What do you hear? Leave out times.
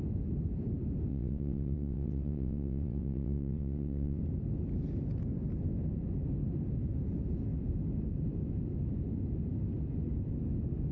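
Steady cabin noise of a jet airliner in flight: engine and airflow heard through the fuselage as an even, unchanging rush, heaviest in the low end.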